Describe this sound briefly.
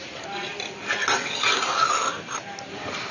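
Metal spoon scraping and clinking against a metal bowl as the last of the pasta is scooped up.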